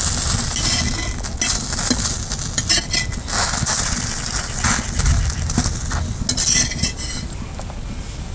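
Metal spatula scraping and tapping on a hot flat iron tawa as a thin crepe is folded and lifted off, with a light sizzle underneath. There is one sharp clink a little under two seconds in, and the sound dies down near the end.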